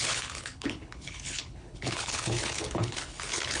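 Plastic packaging of a bundle of diamond-painting drill bags crinkling and rustling as it is handled. The rustling goes quieter about a second in, then picks up again.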